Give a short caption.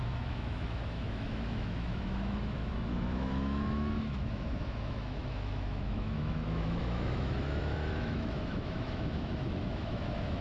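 BMW R 1300 GS boxer-twin engine running under way, its pitch climbing several times as it accelerates through the gears, over a steady rush of wind and road noise.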